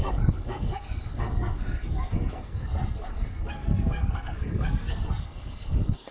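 Animal whimpering and yelping in short high squeals over a low rumbling, from a leopard's kill scene. Everything cuts off suddenly near the end.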